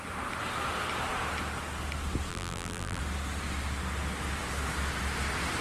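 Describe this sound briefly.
Wind buffeting the camera's microphone.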